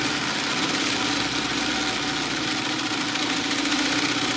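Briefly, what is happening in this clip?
Electric drill boring holes in a thick steel plate, its motor running steadily under load.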